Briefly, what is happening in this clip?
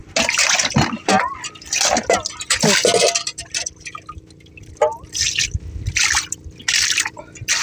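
Water poured from a metal basin splashing and dripping over squid in a plastic crate, in a run of separate splashes: rinsing squid ink off the fresh catch.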